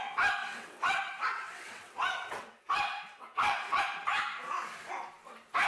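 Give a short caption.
Jug puppy (a pug and Jack Russell terrier cross) barking at a remote-control car.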